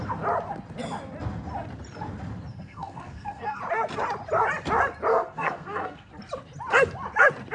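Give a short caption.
Dog barking and yipping.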